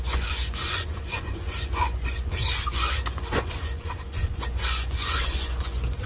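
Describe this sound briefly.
Fingertips rubbing over glitter on a tumbler in quick, even strokes, smoothing it down.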